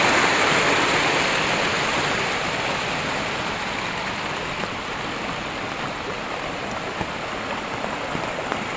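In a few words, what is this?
stream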